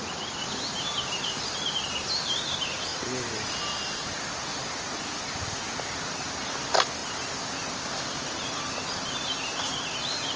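Outdoor ambience of steady hiss with songbirds chirping and warbling in two runs of a few seconds, and a single sharp click about six and a half seconds in.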